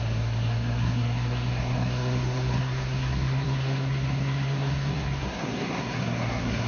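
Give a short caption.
Go-kart engine running steadily under way.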